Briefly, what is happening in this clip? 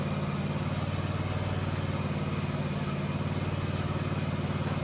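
John Deere X580 lawn tractor engine running steadily.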